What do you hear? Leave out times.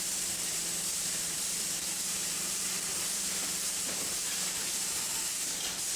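Bottle case-packing machine running.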